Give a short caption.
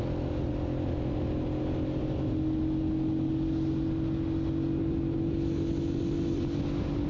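Keeway 125 cc motorcycle engine running under way on a country road, its note steady but shifting in pitch a few times as the throttle or gear changes, with wind rushing over the microphone.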